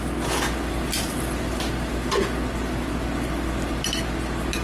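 Metal kitchen tongs clicking and clinking lightly as food is served onto a plate: a few separate ticks, with quick little clusters of clicks in the second half, over a steady low hum.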